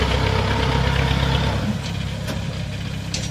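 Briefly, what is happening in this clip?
A rice-harvesting machine's engine running at high revs with a whine that falls in pitch.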